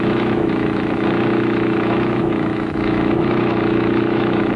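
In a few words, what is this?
air compressor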